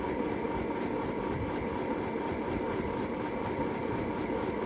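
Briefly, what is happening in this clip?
SewMighty mini portable sewing machine running steadily as it stitches a seam through fabric, starting with back stitching to lock the thread.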